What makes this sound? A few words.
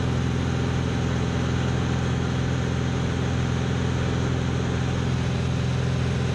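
airplane engine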